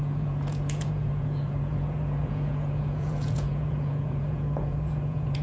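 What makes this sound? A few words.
dough scraper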